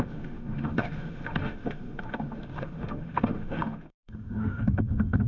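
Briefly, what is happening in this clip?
Kayak paddle strokes splashing steadily, with water rushing along the hull as the kayak is paddled fast through chop.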